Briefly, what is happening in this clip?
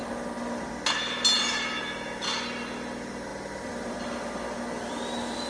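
Electric angle-bar bending machine running steadily as it rolls a steel angle bar into a ring.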